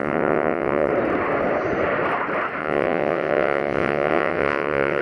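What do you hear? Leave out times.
Steady jet noise from a formation of F/A-18 Hornet fighter jets flying overhead in a tight diamond.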